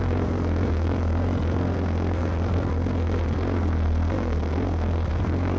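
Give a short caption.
BMW S1000RR's inline-four engine idling steadily in neutral, loud and close.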